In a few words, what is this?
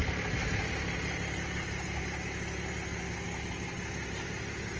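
truck engine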